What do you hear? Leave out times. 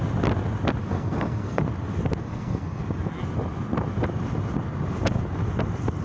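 Steady low rumble and wind noise of a moving vehicle heard from inside the cabin, with frequent irregular sharp clicks.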